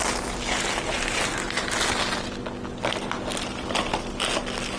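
Clear plastic bag crinkling as tomatoes are taken out of it and set down on a table, with a few light taps.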